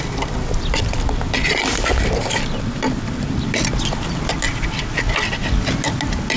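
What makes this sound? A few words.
ladle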